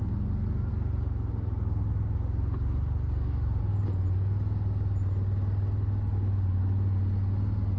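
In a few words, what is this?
ATV engine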